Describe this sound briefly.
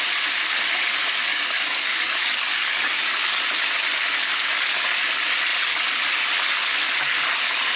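Breadcrumb-coated meatballs deep-frying in hot oil in a stainless steel pan, giving a loud, steady sizzle.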